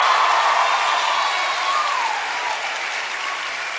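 Large audience applauding with some cheering voices, loudest at first and dying down gradually.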